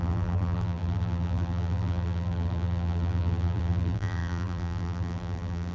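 Steady low rumble of a running motor vehicle. About four seconds in it changes abruptly to a slightly quieter rumble.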